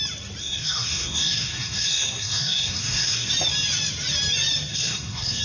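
Animal calls: a rapid run of short, high-pitched squeals that rise and fall, a few each second, thinning out near the end.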